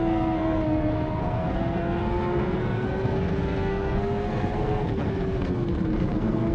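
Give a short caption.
Dirt-track race car's engine heard from inside the cockpit at racing speed.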